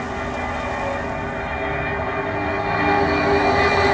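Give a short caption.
Train running.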